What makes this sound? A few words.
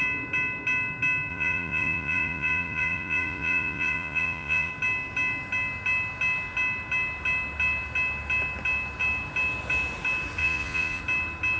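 crossing bell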